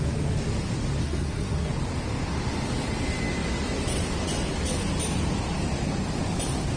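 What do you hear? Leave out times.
Steady rush of city street traffic as cars, motorbikes and a small truck pass close by.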